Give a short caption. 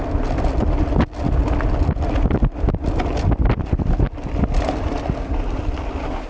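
Mountain bike riding fast over a rough dirt trail: wind buffeting the handlebar camera's microphone, with the bike rattling and knocking over bumps many times.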